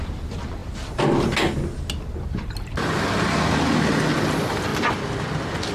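Two loud sharp knocks in quick succession about a second in, then the background switches suddenly to a steady outdoor hum of distant traffic with a faint click or two.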